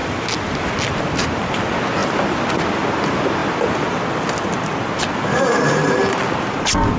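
Steady rain with scattered drips. About five seconds in there is a brief squeaky scrape, then a sharp thump about a second later.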